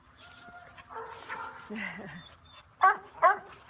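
A dog barking twice, two short, sharp barks about half a second apart near the end.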